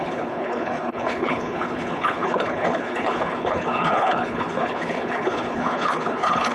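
Irregular small clicks and knocks of metal clock parts and tools handled against a wooden cuckoo clock case, with a short rattle about three and a half seconds in and a run of clicks near the end.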